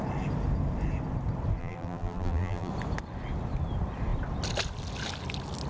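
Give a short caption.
Wind rumbling on the microphone over sloshing water.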